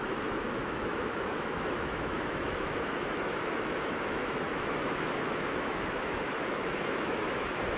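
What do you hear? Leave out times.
Ocean surf breaking and washing over a rocky shore, a continuous rush with some wind on the microphone.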